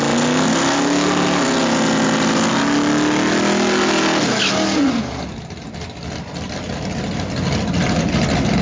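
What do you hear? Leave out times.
A Ford Fairlane drag car's engine held at high revs on the starting line, its pitch wavering.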